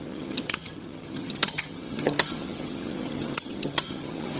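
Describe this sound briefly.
Steady electrical mains hum from an RCD circuit wired into a dead short and pulling heavy current, with irregular sharp clicks and crackles throughout.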